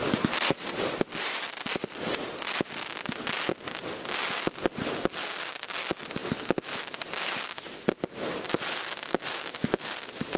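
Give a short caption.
Aerial fireworks bursting and crackling.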